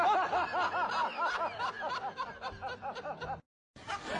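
A person giggling in a rapid run of short high-pitched notes, each rising and falling, for about three and a half seconds before it cuts off abruptly. After a brief gap, a noisier stretch with faint voices begins.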